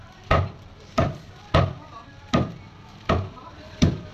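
A large knife chopping a whole barramundi crosswise into steaks, the blade cutting through the backbone and striking a wooden chopping block. The chops are sharp and come at a steady pace, about one every two-thirds of a second, seven in all.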